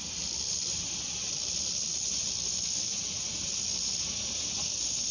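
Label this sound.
insect chorus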